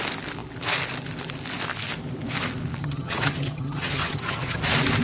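Footsteps crunching through dry fallen leaves on a forest floor, a run of uneven crackling steps as someone walks.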